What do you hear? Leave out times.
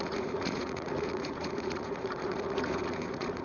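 Bicycle rolling along a paved road: steady tyre and wind noise with a constant hum.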